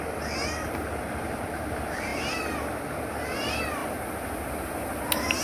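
Domestic cat meowing three times, short calls that rise and then fall in pitch, followed by a few sharp clicks near the end.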